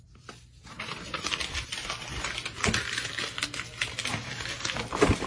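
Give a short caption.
A sheet of printer paper crumpled by hand into a ball.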